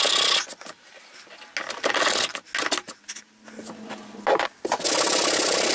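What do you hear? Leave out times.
Sanding a hardwood cutting board to level a glued-in wooden bowtie inlay flush with the surface.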